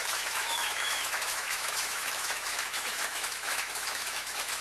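A room full of people applauding, with dense steady clapping that eases off slightly toward the end.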